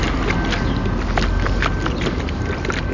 Sound effects > Human sounds and actions
drinking water fast